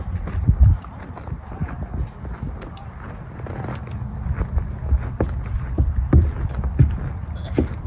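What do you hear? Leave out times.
Gaited horse walking on grass, its hooves giving scattered soft thuds over a low outdoor rumble.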